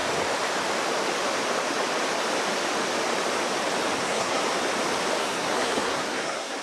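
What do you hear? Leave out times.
A waterfall about 10 m high pouring into a pool: a steady rushing of falling water.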